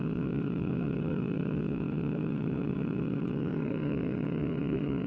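An engine running steadily at a constant speed, an even, unchanging hum.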